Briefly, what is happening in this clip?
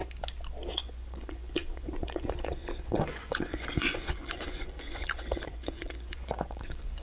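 Close-miked chewing and wet mouth sounds of eating cheesy baked penne pasta, with small clicks and smacks throughout.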